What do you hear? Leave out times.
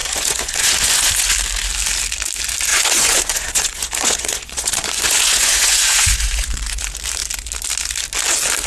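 Trading card packaging, plastic and foil pack wrappers and box wrap, crinkling and tearing as it is handled and opened, in irregular bursts.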